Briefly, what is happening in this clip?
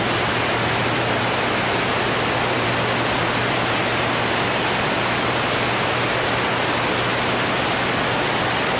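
Steady rush of wind over a camera mounted on a Formula One racing airplane at full racing speed, with the steady low drone of its Continental O-200 engine and propeller underneath.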